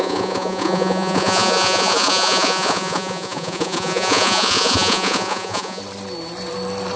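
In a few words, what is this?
vacuum cleaner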